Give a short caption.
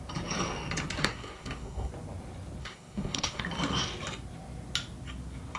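Irregular metallic clicks and scrapes of a hand tool gripping and twisting a seized piston in a four-piston motorcycle brake caliper as it is worked loose.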